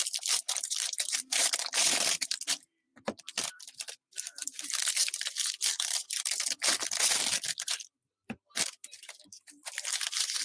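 Foil wrappers of baseball card packs being torn open and crinkled, in crackly bursts with a few short pauses.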